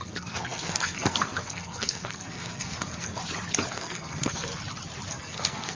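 Small sea waves lapping and trickling over shoreline rocks close by, with a steady wash broken by many small splashes and clicks of water.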